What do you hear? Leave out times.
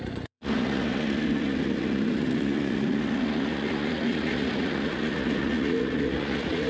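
KTM dirt bike engine under way, its pitch climbing and falling repeatedly with throttle and gear changes, holding steady in long stretches.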